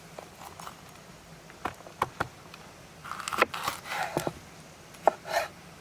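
Chef's knife slicing crisp light-green peppers on a wooden cutting board. Crunching cuts through the pepper flesh come with about six sharp knocks of the blade on the board; the loudest is a little past the middle.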